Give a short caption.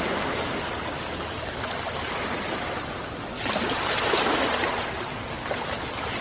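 Sea waves breaking and washing up the shore.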